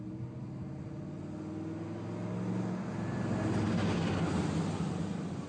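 1996 Ford Explorer with the 5.0L Windsor V8 accelerating toward and past, its engine note rising as it comes. Tyre and road noise is loudest as it passes about three and a half seconds in, then fades.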